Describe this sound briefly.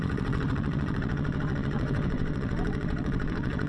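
Single-cylinder diesel engine of a Kubota ZT155 walking tractor running steadily with a rapid, even beat.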